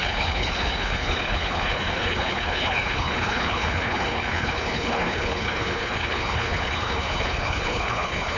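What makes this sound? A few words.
train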